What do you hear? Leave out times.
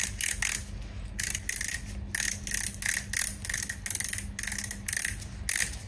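Handling of a 3D-printed plastic tattoo-pen housing fitted with small ball bearings.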